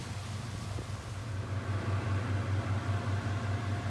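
Fishing boat's engine running under way: a steady low drone with an even pulse, over a hiss of wind and water.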